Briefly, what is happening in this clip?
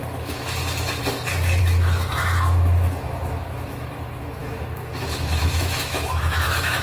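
Teeth being brushed with a manual toothbrush: uneven stretches of scrubbing.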